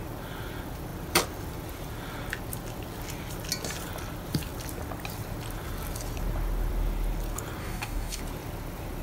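Great Pyrenees chewing and licking soft wet food taken from the hand, faint and wet. A few sharp clinks of a metal spoon against a stainless steel bowl come through, the loudest about a second in.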